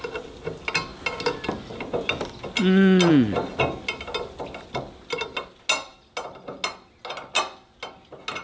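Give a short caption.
Spanner tightening a nut on a honey extractor's leg bolt.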